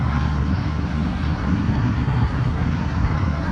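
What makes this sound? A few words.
vehicle engine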